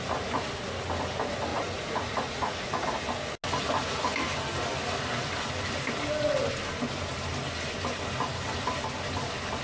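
Onion-and-spice masala sizzling and bubbling in a nonstick wok while a wooden spatula stirs and scrapes it, with short pops or scrapes two or three times a second. It is being fried down with a little water. The sound cuts out for an instant twice.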